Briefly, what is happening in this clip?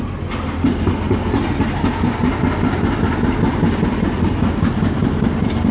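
Footsteps and handling thumps from someone walking with a handheld camera on a paved street, over a low rumble.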